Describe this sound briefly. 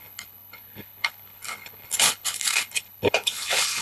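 Hand-held blade cutting and prying through the fibreglass skin and foam core of a damaged model glider wing: irregular scraping and tearing with sharp clicks, broken by short pauses.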